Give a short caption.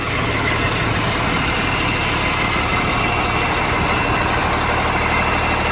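International 9200i dump truck's diesel engine running steadily with the dump body raised on its hydraulic hoist.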